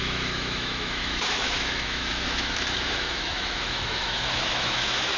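Steady engine hum of a running portable generator. A burst of hissing noise comes about one and a half seconds in, and a louder hiss builds toward the end.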